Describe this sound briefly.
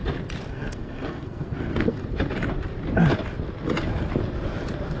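Dirt bike ridden slowly along a rough dirt trail, its engine running low.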